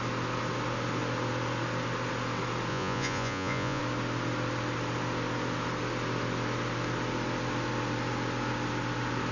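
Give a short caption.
Steady mechanical hum of a fan-like running machine.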